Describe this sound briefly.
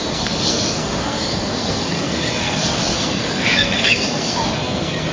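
Scattered short, high chirps of birds over a steady background hiss.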